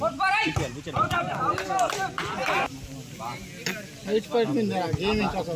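Volleyball being struck by hand during a rally: a series of sharp slaps a second or so apart, the loudest about a second in, with players and onlookers calling out around them.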